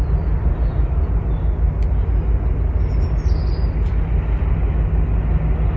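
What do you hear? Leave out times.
Steady low rumbling background noise with a fluttering edge. A few faint high chirps and two small clicks come over it.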